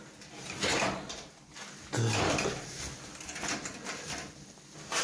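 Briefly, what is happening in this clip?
Irregular clunks and rattles of things being handled and moved about close to the microphone.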